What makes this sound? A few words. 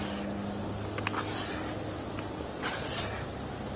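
knife scraping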